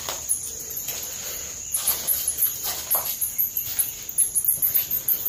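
Rapid, very high-pitched chirps from small animals, coming in clusters from about one and a half seconds in, over a steady high insect-like hum, with faint footsteps on a floor littered with dry leaves and bamboo.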